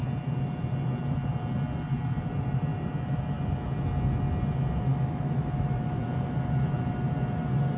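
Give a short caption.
NJ Transit ALP-46 electric locomotive standing at idle: a steady low hum with a constant whine above it.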